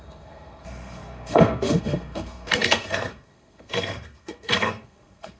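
Scrap wooden boards handled on a wooden workbench: a sharp knock about one and a half seconds in as wood meets wood, then several short scraping, rubbing sounds, and a run of quick small clicks near the end.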